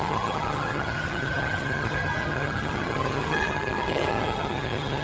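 An emergency-vehicle siren wails in one slow sweep, rising, holding, then falling back, over the low rumble of street traffic. A brief horn toot sounds about three seconds in.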